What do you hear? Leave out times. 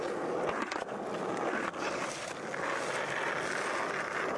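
Skateboard wheels rolling over rough asphalt, making a continuous loud gritty rumble.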